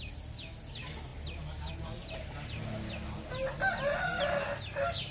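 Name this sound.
rooster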